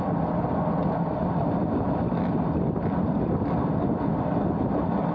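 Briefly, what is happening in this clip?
Steady wind rush over the microphone of a camera mounted on a road bike, riding at about 30–35 km/h, mixed with tyre noise on the road.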